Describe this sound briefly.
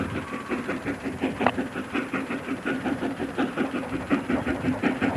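Kerr Stuart steam tank locomotive No 4185 chuffing as it approaches and passes, its exhaust beats coming in a rapid, even rhythm that grows steadily louder.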